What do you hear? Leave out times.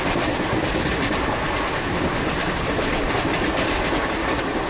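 Express passenger train running on the rails, heard from on board, its wheels clattering over rail joints.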